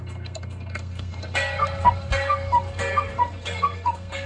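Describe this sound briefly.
A small 30-hour cuckoo clock ticking steadily while its hands are advanced, so that it calls: two-note bellows cuckoo whistles together with strikes on its small gong.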